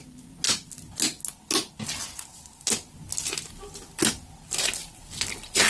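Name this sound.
slime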